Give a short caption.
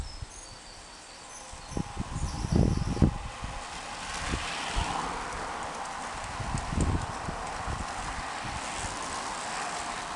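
Road bicycles passing close.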